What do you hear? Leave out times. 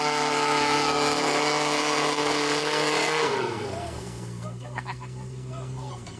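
Off-road 4x4's engine held at high revs as it climbs through deep mud.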